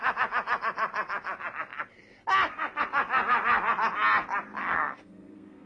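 A man's long laugh in two stretches of rapid pulsed laughter, the second starting after a short catch of breath about two seconds in and dying away about four and a half seconds in.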